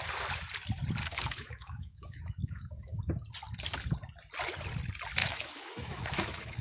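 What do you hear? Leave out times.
Irregular water splashing and trickling at a small boat's side as a squid-jigging handline is pulled in hand over hand, water dripping off the line.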